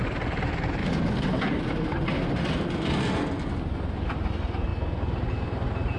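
Universal 650 tractor's four-cylinder diesel engine running steadily while it pulls a row-crop cultivator, with a few short knocks near the middle.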